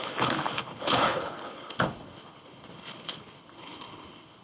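Light clicks and knocks of a soldering iron's mains plug being handled and pushed into a socket, the sharpest click about two seconds in. Near the end, a brief soft hiss as the hot iron is put to a wired tag strip.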